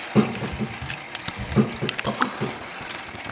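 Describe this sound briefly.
Streams of water drops pattering into an aluminium foil pie dish of a Kelvin's thunderstorm water-drop generator.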